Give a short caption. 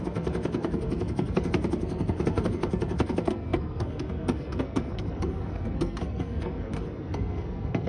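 Two metal spatulas rapidly chopping and scraping on the frozen steel plate of a rolled ice cream counter, cutting chocolate into the cream base.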